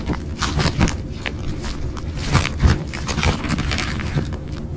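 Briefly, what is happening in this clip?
Fingers tapping and rubbing on a plastic-wrapped cardboard box, giving small irregular crinkles and taps.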